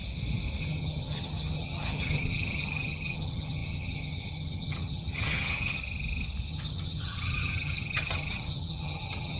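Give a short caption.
Frogs calling at night.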